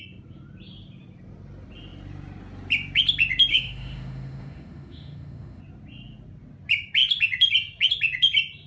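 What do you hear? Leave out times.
Caged red-whiskered bulbul singing.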